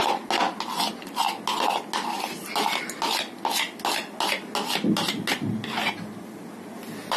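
Kitchen utensils clinking and scraping against a mixer-grinder jar as freshly whisked curd is emptied out of it: a quick run of clinks and scrapes, then a single louder knock near the end.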